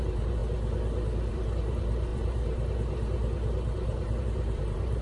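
Small boat's engine running steadily at low revs.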